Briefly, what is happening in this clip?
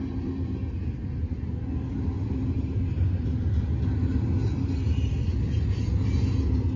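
Loud, steady rumble of a long freight train's cars rolling past close by: tank cars, a gondola and flatcars running over the rails at low speed.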